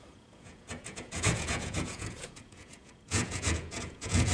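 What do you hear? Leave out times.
Hand drywall jab saw sawing through drywall in short bursts of quick back-and-forth strokes, with brief pauses between bursts, as small notches are cut at the sides of an electrical box opening.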